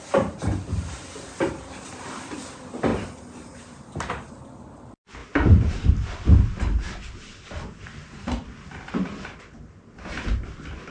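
Scattered wooden knocks and thumps as a wooden loft ladder is handled and climbed, with boots on the rungs and boards. The sound drops out for a moment about four and a half seconds in, then comes back with a cluster of heavier thumps.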